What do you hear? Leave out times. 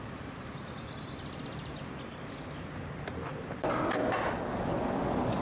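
A tram running on street track: a steady rumble.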